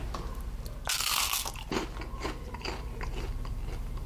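A crisp, salt-fried prawn cracker bitten with a loud crunch about a second in, then chewed with a few smaller crunches.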